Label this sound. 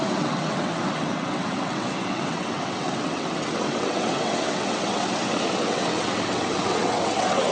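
road traffic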